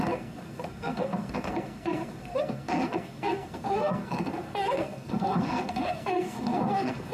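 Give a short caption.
Indistinct voice sounds in the background, chattering on and off with no clear words.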